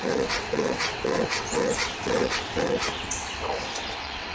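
Hand-pumped bellows of a bee smoker puffing air into the smouldering firebox to fan the fire, about two short whooshing puffs a second, six in all, stopping about three seconds in.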